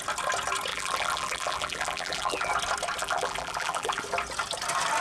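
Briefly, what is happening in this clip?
Old engine coolant draining from a Honda CB500F's coolant drain hole in a steady splashing stream onto paving stones.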